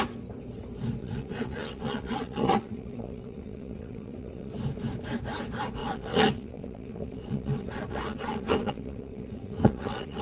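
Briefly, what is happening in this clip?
Kitchen knife slicing raw chicken breast into strips on a plastic cutting board: short runs of back-and-forth sawing strokes with pauses between, and now and then a sharp tap of the blade on the board.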